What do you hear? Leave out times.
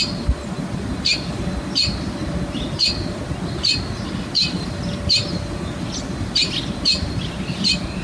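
Barn swallow chirping.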